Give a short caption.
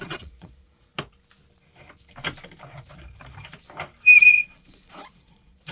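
Small clicks and knocks as a rusty metal lighter is handled and clamped into a small bench vise.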